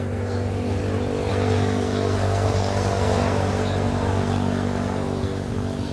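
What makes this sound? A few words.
engine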